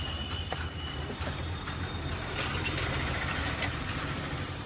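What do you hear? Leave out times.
Steady low rumble of vehicle traffic, with a few sharp metallic clicks as a long hex key tightens the rear axle bolts of an Ola S1 Pro electric scooter.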